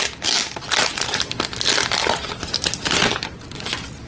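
Foil wrapper of a Pokémon trading card booster pack crinkling and tearing as it is opened by hand, a run of sharp crackly rustles that tails off near the end.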